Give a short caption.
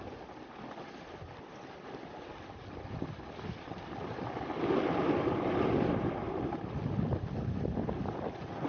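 Wind buffeting the microphone over a snowboard sliding and scraping across snow.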